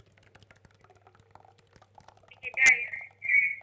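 A caller's voice over a studio telephone line, faint and garbled at first, then two short loud crackly bursts about three seconds in, over a steady low hum.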